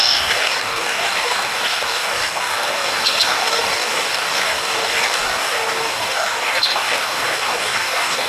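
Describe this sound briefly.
Pond ambience: a steady rushing hiss.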